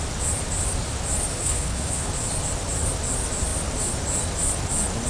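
An insect chirping in a steady, even rhythm, about three high-pitched chirps a second, over a low rumble of wind on the microphone.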